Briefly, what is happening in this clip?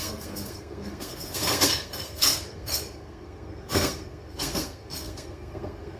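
Kitchen handling clatter: irregular knocks, clinks and rustling scrapes as containers and utensils are picked up and set down on a countertop, over a steady background hum.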